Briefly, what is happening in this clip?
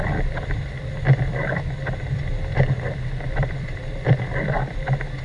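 Car cabin noise while driving on a snow-covered road: a steady low rumble of engine and tyres.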